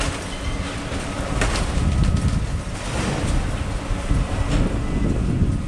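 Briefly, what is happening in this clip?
Demolition excavator breaking up a building: a steady low engine rumble under crunching and cracking of debris.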